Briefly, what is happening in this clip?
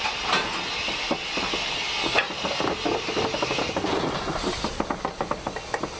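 Ivatt Class 2MT 2-6-2T steam tank locomotive moving slowly past at close range, its wheels and motion clanking and knocking with a steam hiss.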